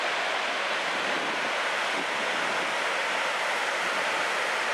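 Red River floodwater rushing through the wide-open gates of the St. Andrews Lock and Dam: a steady, even rush of turbulent water.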